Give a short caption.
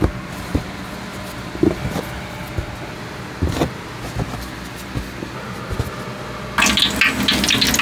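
Scattered knocks and taps of dough work on a floured board: a metal scraper cutting the dough and hands shaping twists. After a cut, kkwabaegi (Korean twisted doughnuts) fry in hot oil with a steady, dense sizzle and crackle.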